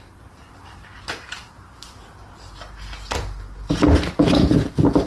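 A deck of tarot cards being shuffled by hand: a few faint taps, then a quick run of card snaps and flicks over the last two seconds or so.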